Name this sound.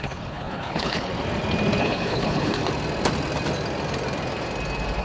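vehicle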